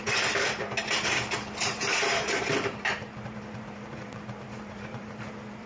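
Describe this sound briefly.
Kitchenware clattering.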